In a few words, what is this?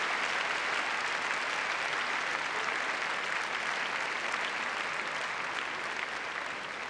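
applause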